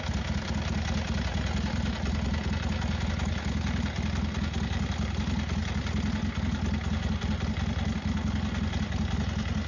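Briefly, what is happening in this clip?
1959 Harley-Davidson XLH Sportster's 883 cc overhead-valve V-twin idling with a fast, even lumpy beat just after a kick-started cold start.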